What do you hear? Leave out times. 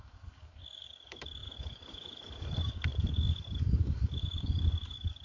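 An insect trills steadily at one high pitch, in long stretches broken by short gaps, with bouts of low rumble now and then.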